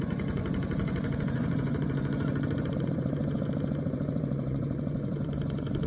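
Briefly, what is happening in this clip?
Single-cylinder diesel engine of a two-wheel walking tractor running hard under load, hauling a loaded rice trailer through deep mud. Its pitch rises and falls as the wheels churn, and the sound changes abruptly a few times.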